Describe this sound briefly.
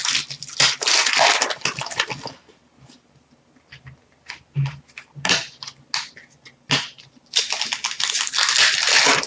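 Hockey card pack wrappers crinkling and tearing as packs are ripped open, in three bursts. Light clicks and snaps of cards being handled come between the bursts.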